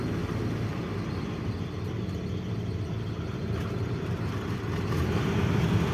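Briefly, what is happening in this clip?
Diesel engine of a 12-wheel truck running steadily under way, with road noise.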